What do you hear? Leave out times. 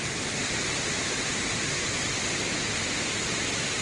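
Waterfall.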